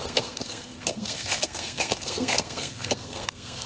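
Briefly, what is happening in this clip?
Small metal-bladed hand hoe chopping into and scraping through dry, crumbly soil in a quick run of short strikes, loosening the earth for planting.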